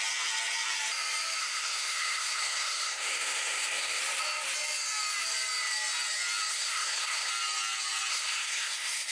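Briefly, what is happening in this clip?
Bosch angle grinder with a thin cutting disc running continuously and cutting through aluminium plate. Its whine sags in pitch a few times as the disc bites harder, with louder grinding noise each time.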